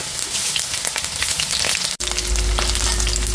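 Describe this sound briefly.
Eggplant slices frying in hot oil in a nonstick pan: sizzling with scattered crackles and pops.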